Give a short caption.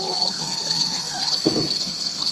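A flock of chickens clucking and making soft wavering calls while they forage.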